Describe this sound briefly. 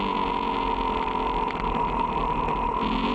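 Motocross bike engine heard onboard while riding, its revs rising and falling over and over as the rider throttles and shifts through the course, over steady wind and road noise.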